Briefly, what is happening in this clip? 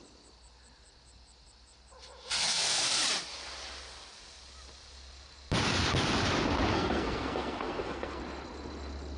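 Two Funke Bomben Raketen stick rockets fired one after the other.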